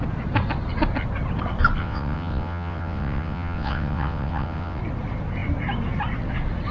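Mallard ducks on open water calling softly: scattered short quacks and chattering calls, with one sharper call about one and a half seconds in.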